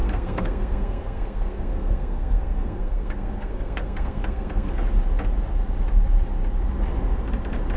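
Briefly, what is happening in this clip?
Inside a ferry's cabin on a fairly rough crossing: the ship's engine gives a steady, deep rumble and hum.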